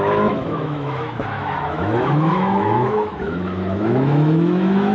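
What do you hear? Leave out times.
A car doing donuts.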